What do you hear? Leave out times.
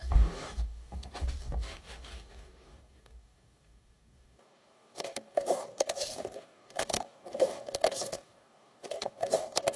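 Mat cutter sliding along its metal guide rail, its blade scraping through mat board, with irregular clicks, rubs and knocks as the board is handled.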